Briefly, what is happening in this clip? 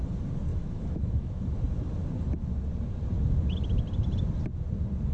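Wind on the microphone, a steady low rumble.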